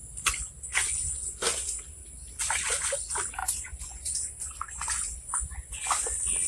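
Grass and brush rustling and crackling against a handheld phone as it is moved through dense vegetation beside a ditch, with irregular handling knocks. A steady high drone runs underneath, and near the end a run of short repeated chirps joins in.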